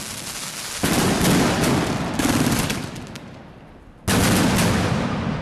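Evolution Fireworks '3x Heaven' 40-shot fireworks cake firing, a dense run of launches and bursts. It surges louder with fresh volleys about a second in, again about two and a half seconds in, and once more just after four seconds, fading between them.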